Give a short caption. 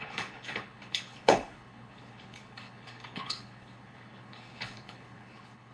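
Irregular sharp clicks and taps of a small screwdriver and screws being worked.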